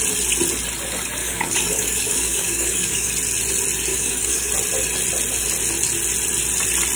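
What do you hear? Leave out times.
Bathroom sink tap running steadily into the basin.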